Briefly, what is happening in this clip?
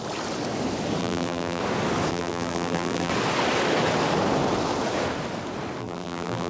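Small surf waves breaking and washing up the beach, the rush of water swelling and fading as each wave comes in.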